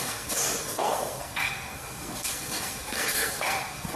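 Several light metallic clinks and knocks spread over a few seconds, some with a brief ring, as metal sampling equipment is handled and set down on a table.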